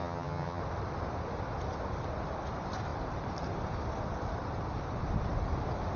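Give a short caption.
Outdoor ambience: a steady background rumble of distant road traffic.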